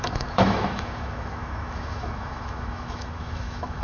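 A single sharp metallic clank with a short ring about half a second in, then a low steady hum with a few faint clicks as a tap in a T-handle tap wrench is turned into an aluminium transmission case to cut fresh threads.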